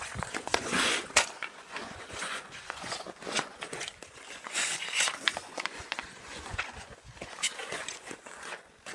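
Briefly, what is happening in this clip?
Ice hockey skate blades scraping and carving over rough outdoor ice in irregular strokes, with sharp clicks of a hockey stick handling a puck.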